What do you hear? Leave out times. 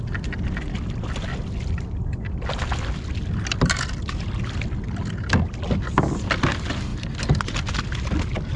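Water splashing and slapping beside a kayak as a hooked fish thrashes at the surface, over a steady low rumble of wind and water.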